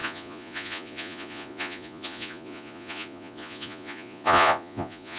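Crisp dried apple chips and plastic food-dehydrator trays being handled: light clicks and rattles of the chips and trays, with a louder plastic clatter a little under three-quarters of the way in and a plastic rustle near the end.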